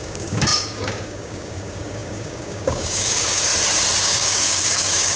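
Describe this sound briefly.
Boiling water poured into a hot pot of fried rice.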